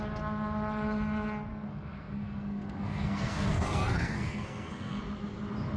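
Racing cars on a circuit: a small hatchback drives past along the straight about three and a half seconds in, its engine note climbing as it accelerates by, over the steady drone of other cars' engines running at held revs.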